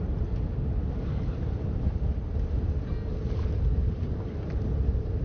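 Steady low rumble of a fishing boat at sea with a constant hum, wind buffeting the microphone.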